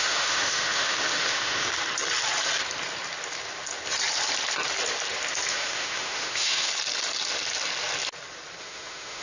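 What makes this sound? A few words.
deep frying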